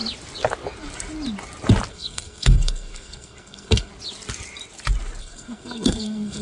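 Wet mud plaster being slapped and pressed by hand onto an earthen hut wall: a handful of scattered short slaps and knocks, the loudest about two and a half seconds in.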